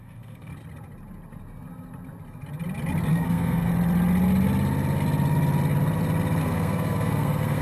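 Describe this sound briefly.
Motorboat engine running at low throttle.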